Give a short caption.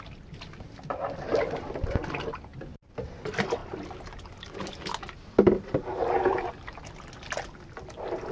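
Water sloshing and pouring in a series of short, irregular bursts, with a few sharp knocks between them.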